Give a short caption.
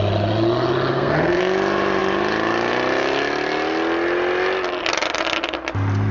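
Jaguar F-Type coupé accelerating hard away.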